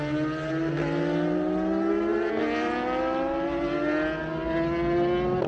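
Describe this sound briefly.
Racing motorcycle accelerating hard down the road, its engine note climbing steadily and dropping at each upshift.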